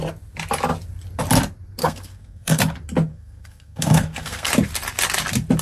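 Metal padlocks and brass lock cylinders being set down one at a time into a cardboard box, giving a series of separate clunks and clicks. The clatter grows busier and more continuous in the last two seconds as more items are handled.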